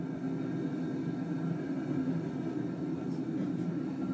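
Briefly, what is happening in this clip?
Gas burner firing steadily into a homemade foundry furnace built from an old gas cylinder: a continuous low rushing roar of burning gas.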